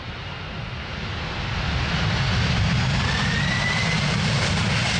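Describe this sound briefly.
Boeing 767 airliner just after touchdown, its jet engines spooling up into reverse thrust.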